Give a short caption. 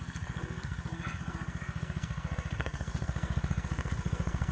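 Yamaha Mio scooter's single-cylinder four-stroke engine running through an aftermarket Replica Pro exhaust: a steady fast putter at idle.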